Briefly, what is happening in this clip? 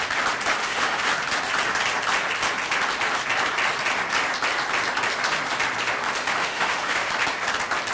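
An audience applauding.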